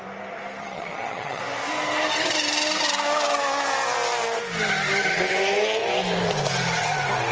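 Two drift cars sliding through a corner in tandem: engines revving up and down at high revs over continuous tyre squeal and skidding. It grows louder about one and a half seconds in as the cars come closer.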